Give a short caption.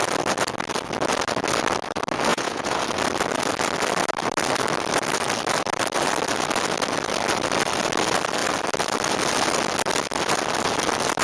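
Steady wind and road noise on a motorcycle-mounted camera riding at speed, a dense rush with no clear engine tone standing out.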